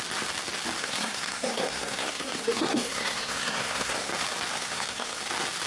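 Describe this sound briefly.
Melted fat sizzling in a hot nonstick griddle pan on a gas burner: a steady hiss with scattered small crackles.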